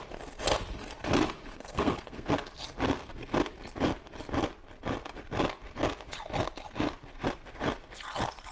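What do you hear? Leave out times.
Finely crushed ice being bitten and chewed close to a clip-on microphone: a steady, dense run of sharp crunches and crackles.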